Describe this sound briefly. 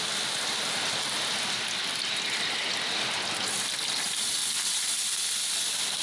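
A steady rush of water noise with a few faint ticks scattered through it.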